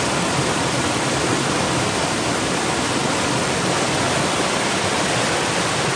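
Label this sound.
river rapids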